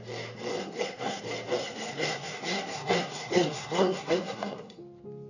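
Fine-toothed Japanese dozuki saw cutting across a wooden tenon to form its haunch, in rapid, even strokes that stop about four and a half seconds in.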